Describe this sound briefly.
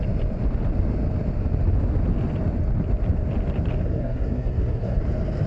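Wind rushing over an action camera's microphone on a Honda CB500X motorcycle at freeway speed, with the bike's parallel-twin engine running steadily underneath.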